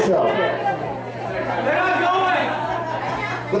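Chatter of several people talking at once in a large room.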